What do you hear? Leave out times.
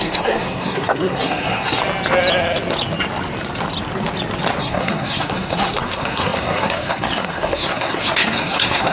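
Hooves clopping among livestock.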